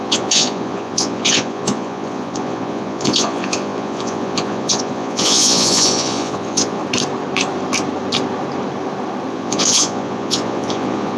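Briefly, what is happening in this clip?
Close-up eating sounds of snail curry eaten by hand: irregular wet smacks, clicks and chewing, with a few longer slurps as the snail meat is sucked out of the shells. A faint steady hum runs underneath.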